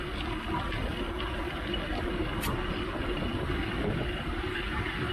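Wind buffeting the microphone during a bicycle ride, a steady low rumble with a faint even hum through it and a few light clicks.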